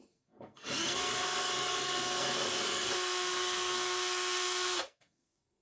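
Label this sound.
cordless drill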